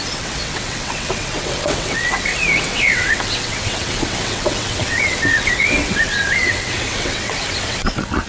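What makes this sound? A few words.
wild boar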